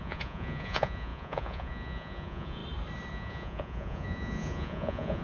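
A Toyota Vios's warning chime beeping in a steady series, one short high tone a little over once a second. A few sharp clicks come in the first couple of seconds as the steering-wheel parts are handled.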